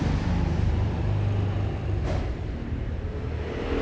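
Motor scooter engines running on the street outside, a low steady hum that swells as a scooter passes near the end.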